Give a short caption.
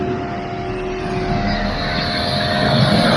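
A vehicle's motor running with a steady hum, growing steadily louder.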